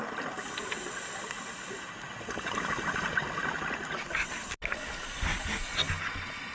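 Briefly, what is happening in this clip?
Scuba regulator exhalations.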